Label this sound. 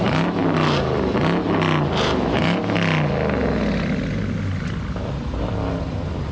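car engine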